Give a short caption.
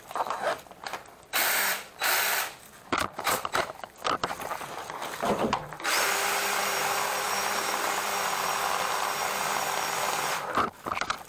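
Flexible-shaft drain-cleaning machine spinning its shaft in a clogged urinal drain line.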